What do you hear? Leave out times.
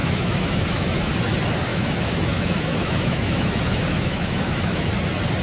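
Acquafraggia waterfall.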